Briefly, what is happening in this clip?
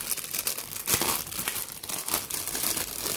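Plastic bag crinkling and crackling as it is opened and pulled off a boxed fingerprint attendance machine, without a break.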